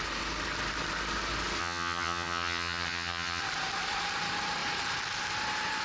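Racing kart engine running hard under load, its note rising steadily from about two and a half seconds in as the kart accelerates out of a corner, under heavy wind and spray noise on the onboard camera.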